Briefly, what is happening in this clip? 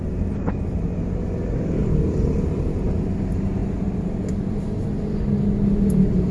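Steady road noise of a car on the move, heard from inside the cabin.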